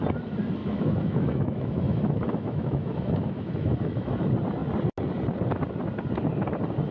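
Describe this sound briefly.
Wind buffeting the microphone on a moving vehicle, with road and vehicle noise underneath, steady and loud.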